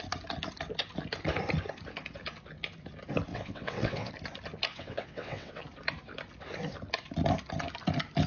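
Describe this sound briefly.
A dog eating a watery meal of meat and egg from a glass bowl: steady slurping, lapping and chewing, with many irregular wet clicks and smacks.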